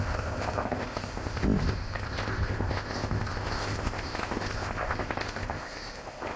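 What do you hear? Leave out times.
Mountain bike descending a rocky trail at race speed: wind buffeting the camera's microphone in a heavy rumble, with the bike clattering over rocks in many quick knocks.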